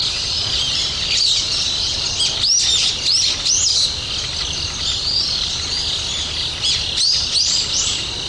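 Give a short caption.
Woodland ambience: birds chirping and calling over a steady high-pitched background chorus.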